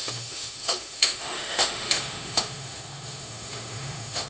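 Metal spoon stirring cluster beans through thick masala in a kadhai, clicking and scraping against the pan about every half second for the first three seconds, over a low sizzle of frying. The sound drops out briefly near the end.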